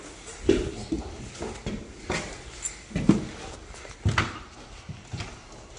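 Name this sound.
footsteps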